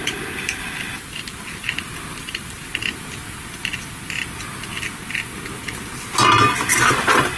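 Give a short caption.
Handling noises of a plastic bottle, its plastic screw cap and clear tubing on a workbench: scattered clicks and taps.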